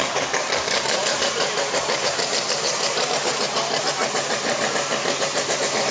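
Big pulling-tractor engine running at the start line with an even, rapid pulsing beat, held at a steady speed while the tractor waits to pull.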